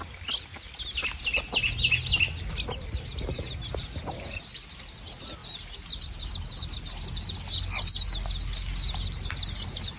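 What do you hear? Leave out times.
A brood of young nati koli (country-breed) chicks peeping continuously, many high-pitched peeps overlapping, with the mother hen clucking now and then.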